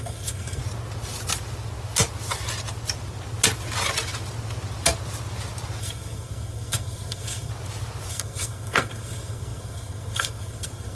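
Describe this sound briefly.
Spade chopping into wet clay soil in a dug hole.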